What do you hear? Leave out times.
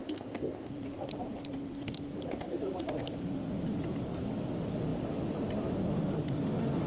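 Light metallic clicks and taps as the small steel parts of a gearbox oil pump are handled and taken apart, over a steady workshop hum.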